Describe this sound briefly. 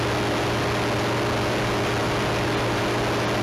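A small propeller aircraft's engine running steadily under a constant rush of air, heard on board in flight.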